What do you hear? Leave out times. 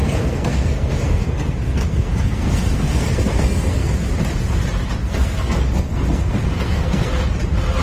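Freight train of covered hopper and tank cars rolling past close by: a loud, steady rumble of steel wheels on rail, with repeated clacks as the wheel sets go by.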